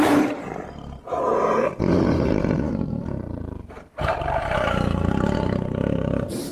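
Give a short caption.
Tiger roaring again and again.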